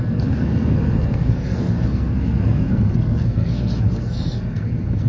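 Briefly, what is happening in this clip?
Car driving on a paved road, heard from inside the cabin.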